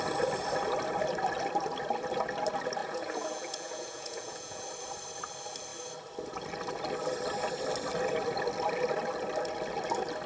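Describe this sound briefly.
Scuba regulator breathing heard underwater: a thin hiss on each inhale.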